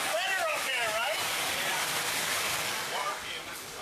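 Excited wordless whoops and shouts from people in the first second and a half, over a loud, steady rushing noise that fades away over the last second or so.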